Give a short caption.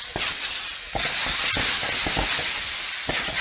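Pyrotechnic flares burning with a loud, steady hiss.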